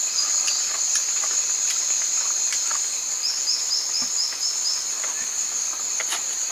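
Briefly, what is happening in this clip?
Chorus of night insects: a steady high-pitched chirring with bouts of fast pulsing trills repeating on top.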